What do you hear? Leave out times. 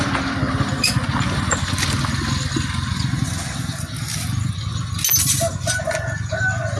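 A steady low motor rumble.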